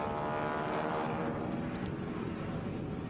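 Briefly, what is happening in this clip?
Four North American Harvard trainers' Pratt & Whitney R-1340 nine-cylinder radial engines and propellers droning overhead in formation.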